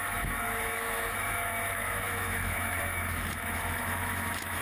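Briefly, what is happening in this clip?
Classic racing sidecar outfit's engine at full race speed, heard onboard: its pitch climbs, drops back and climbs again as it is run up through the gears. Heavy wind buffeting on the microphone underneath.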